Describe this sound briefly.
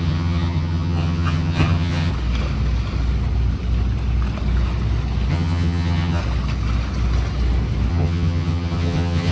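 Wind buffeting the microphone over water rushing past the hull of a boat under way.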